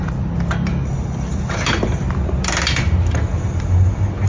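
Kick-starter of a Harley-Davidson 45 flathead V-twin being kicked through with the throttle held open: priming kicks, with the mechanism clicking and clacking a few times while the engine does not fire.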